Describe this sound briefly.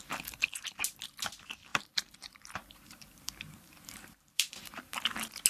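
Close-miked chewing of stretchy melted rainbow cheese topped with crunchy candy sprinkles: sticky, wet mouth sounds full of small, irregular crunches.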